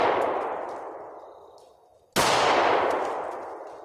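Two handgun shots about two and a half seconds apart, the first right at the start, each followed by a long echoing decay that dies away over about two seconds.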